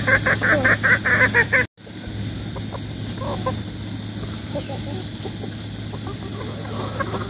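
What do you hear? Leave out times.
Gamefowl chickens calling.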